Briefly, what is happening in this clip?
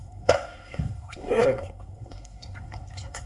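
Canned chopped tomatoes plopping and squelching as they slide out of the tin into a casserole pot.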